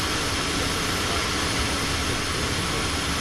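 Steady cabin noise of a Learjet in flight, heard from inside: a deep, even rumble from its jet engines with the hiss of air over the fuselage, holding level without change.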